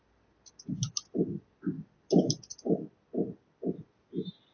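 Typing on a computer keyboard: scattered sharp key clicks among a run of about eight dull thumps, roughly two a second.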